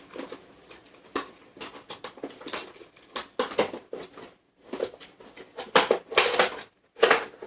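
Rummaging: small hard objects clicking, tapping and rustling as they are moved about in a search. The taps are irregular and soft, with a few louder knocks in the last couple of seconds.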